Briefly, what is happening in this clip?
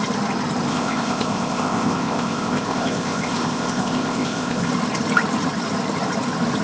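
Water steadily trickling and splashing into a fish tank.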